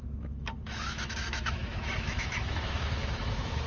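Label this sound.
motorcycle engine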